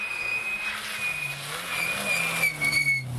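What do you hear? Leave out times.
Rally cars on a tarmac special stage coming through one after another at full throttle, engines revving hard and climbing through the gears with quick drops in pitch at each shift.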